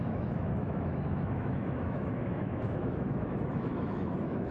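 Boeing 727-200's three rear-mounted Pratt & Whitney JT8D turbofans at takeoff thrust as the jet climbs away: loud, steady, low rumbling jet noise.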